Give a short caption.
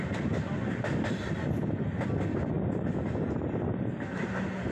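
Train running along the track, heard from its window: a steady rumble of wheels on rails with scattered clicks.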